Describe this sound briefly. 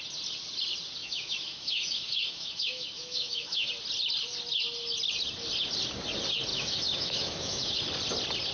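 Countryside ambience: a dense, continuous chorus of high, rapid chirping from many small birds.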